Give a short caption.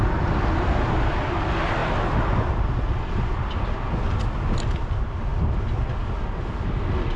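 Wind rumbling over the microphone of a camera on a moving bicycle.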